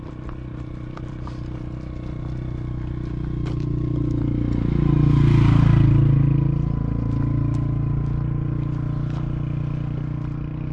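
A motor vehicle's engine passing close by, growing louder to a peak about six seconds in and then fading, its pitch dropping as it goes past.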